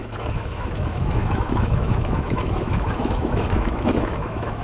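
Wind buffeting the camera microphone while a mountain bike rattles and knocks over rough rock, with irregular knocks throughout.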